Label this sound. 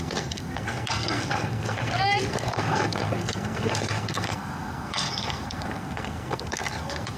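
softball glove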